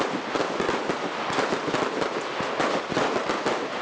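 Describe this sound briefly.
Professional fireworks display in a loud, continuous barrage: shells bursting in quick succession over dense crackling.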